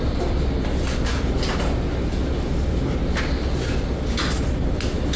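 Steady low hum of room equipment with about six short rustles and clicks from gloved hands handling a plastic epidural catheter and its connector.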